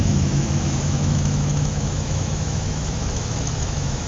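A car engine running steadily under way over a haze of road noise. Its pitch dips a little in the first moment, then holds steady. It is a borrowed engine recording dubbed over the drive, not the car's live sound.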